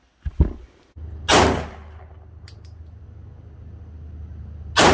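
Two shots from a Ruger P85 9mm pistol, about three and a half seconds apart, each ringing out briefly, over a low steady hum. A short click comes about half a second in, before the shots.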